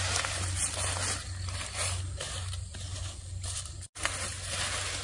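Crackling, tearing sounds of leaves and stems being pulled and cut, with a brief dropout about three and a half seconds in.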